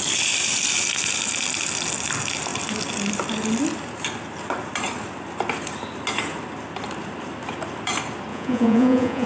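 Hot tempering oil with mustard seeds, curry leaves and red chilli is poured into a steel bowl of chutney and sizzles loudly, fading over a couple of seconds. A spoon then stirs it, clinking now and then against the steel bowl, and a woman's voice begins near the end.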